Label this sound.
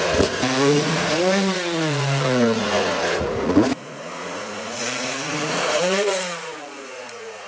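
dirt bike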